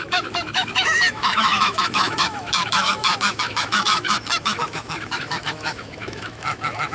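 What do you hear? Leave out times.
Greylag geese honking close by, with the wings of a crowd of feral pigeons flapping as the flock jostles over food.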